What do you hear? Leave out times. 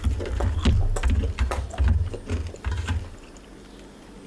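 Close-miked wet eating sounds: chewing and sucking on a curried fish head, with many wet clicks and low thumps.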